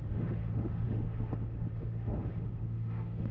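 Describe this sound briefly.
Propeller engine of a low-flying crop-dusting airplane passing overhead.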